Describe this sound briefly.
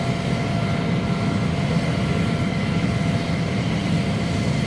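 F-16C Block 52 Fighting Falcon's Pratt & Whitney F100 turbofan running at ground idle while taxiing and standing on the ramp: a steady high-pitched whine over a constant rush of exhaust.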